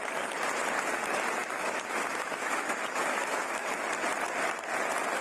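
Large stadium crowd applauding steadily, a dense wash of clapping.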